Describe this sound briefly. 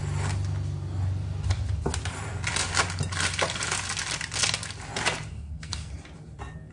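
Oreo cookies clattering against a glass bowl as they are picked out by hand and put into a plastic bag: a run of irregular clicks and clinks.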